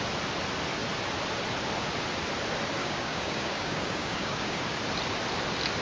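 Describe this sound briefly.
A steady, even hiss with no other sound in it.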